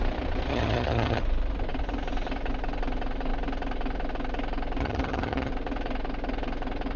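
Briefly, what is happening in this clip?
Delivery van's engine and road noise heard from inside the cab while driving, loud and steady.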